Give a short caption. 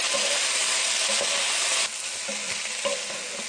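Vegetables sizzling as they stir-fry in a nonstick wok, turned with a wooden spatula that gives scattered light knocks and scrapes against the pan.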